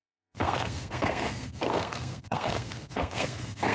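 Footsteps walking, a step about every two-thirds of a second, starting about half a second in.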